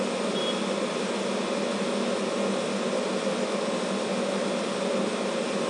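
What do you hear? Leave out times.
Steady background hiss with a faint low hum, even and unchanging, with no distinct sounds standing out.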